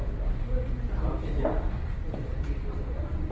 Taipei, Taiwan - At the burger joint in front of the ordering counter